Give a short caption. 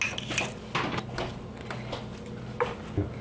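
A spreading knife scraping and tapping as thick sauce is spread over a soft bread bun and scooped from a plastic-wrapped container: scattered light clicks and short scrapes.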